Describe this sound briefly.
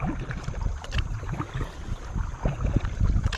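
Paddling a small boat on a creek: paddle strokes splashing in the water, with wind rumbling on the microphone and scattered light clicks and knocks.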